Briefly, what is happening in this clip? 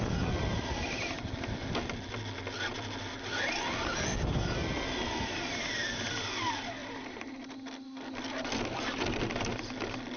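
Brushless electric motor of an ECX Torment RC short-course truck whining up and down in pitch as it speeds up and slows, over rushing tyre noise on asphalt, heard from a camera on the truck's roof.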